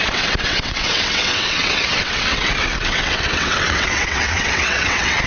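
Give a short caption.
Steam car-wash machine's steam gun letting out a jet of steam.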